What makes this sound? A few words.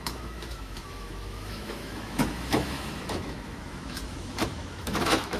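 dog loading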